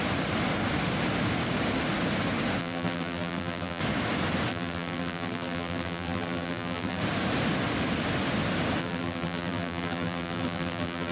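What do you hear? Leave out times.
Waterfall: white water pouring over rock ledges in a loud, steady rush.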